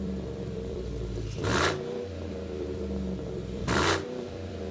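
2018 Chevy Silverado's 5.3-litre V8 idling through a single exhaust with a Flowmaster Super 10 in place of the stock muffler and the resonator removed. It is revved in two short blips, about two seconds in and again about four seconds in. The sound cuts off suddenly near the end.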